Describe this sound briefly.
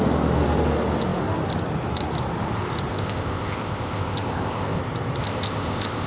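A car passes close by.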